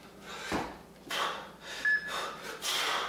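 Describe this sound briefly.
Heavy, rhythmic breathing of a lifter doing double kettlebell jerks.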